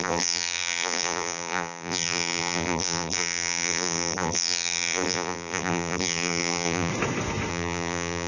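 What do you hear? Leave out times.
Automatic OPP tape-roll packing machine running.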